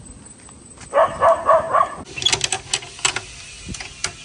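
A dog barking in a quick run of about five barks, then a spatter of clicks and rustles.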